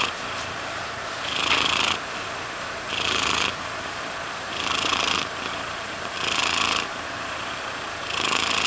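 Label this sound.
cat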